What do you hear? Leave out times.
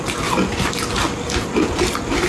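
Close-miked crunching and chewing of shaved ice coated in matcha and milk powder, a dense run of irregular crisp crunches as each mouthful is bitten and ground.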